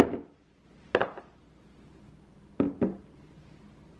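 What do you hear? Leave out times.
A glass jar of coconut oil set down on a kitchen countertop with a sharp knock.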